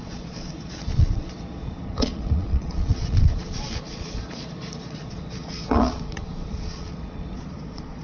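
Handling of a titanium folding spork and its nylon mesh drawstring bag: fabric rustling as the spork is slid into the bag, a few dull knocks, and one sharp clack a little over five and a half seconds in, the loudest sound.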